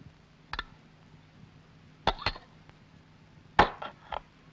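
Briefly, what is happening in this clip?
Several sharp clinks and knocks of kitchen vessels and utensils being handled, spaced irregularly.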